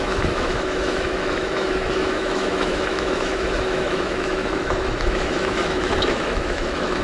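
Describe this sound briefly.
E-bike riding along a gravel path: tyres crunching over the gravel with small knocks from bumps, and wind buffeting the handlebar-mounted GoPro's microphone.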